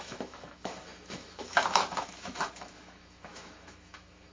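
Scattered light knocks and rustling of glass jars of home-canned tomatoes being handled at wooden shelves, with the loudest cluster of knocks about two seconds in.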